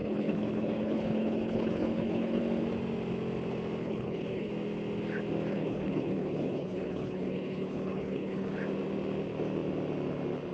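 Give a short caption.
Harley-Davidson Milwaukee-Eight V-twin of a Road King Special with Vance & Hines slip-on mufflers, running under way on a ride. The engine note rises and falls several times as the throttle and gears change, holds steady for a long stretch.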